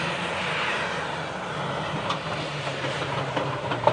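2004 Jeep Wrangler Rubicon's 4.0-litre straight-six running at full throttle as it climbs a steep sand dune, heard from a distance as a steady low drone under a dense hiss. A few sharp clicks come near the end.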